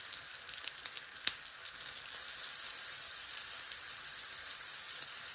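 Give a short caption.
Chickpea patties frying in oil in a pan: a steady sizzle with scattered small crackles.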